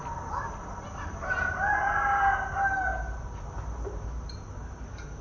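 A rooster crowing once: a single long call starting about a second in and held for about two seconds.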